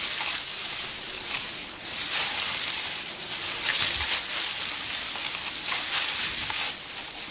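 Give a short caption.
Leaves and branches rustling and crackling in irregular surges as western black crested gibbons move through the tree canopy.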